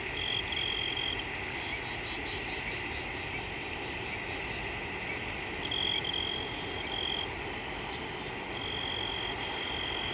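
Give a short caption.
A steady, high-pitched chorus of small calling animals over a low hiss.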